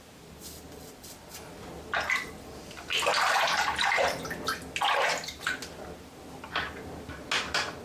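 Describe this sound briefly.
Mongoose Alumigoose safety razor scraping through lathered stubble in short, faint, quick strokes.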